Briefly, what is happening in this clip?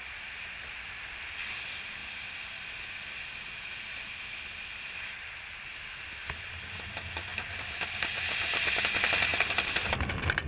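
Wind rushing past a helmet-camera microphone during a parachute canopy descent.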